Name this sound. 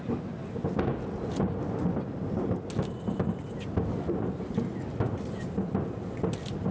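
fireworks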